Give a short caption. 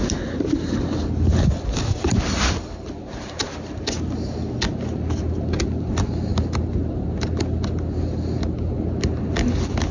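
Handling noise right at the phone's microphone: scattered light clicks and taps with faint rustling.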